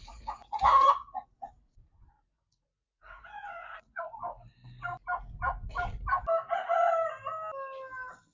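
Chickens clucking and a rooster crowing: a short loud call about half a second in, then a run of quick clucks that gives way to a longer, drawn-out crow near the end.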